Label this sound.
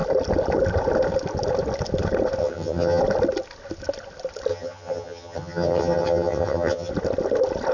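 water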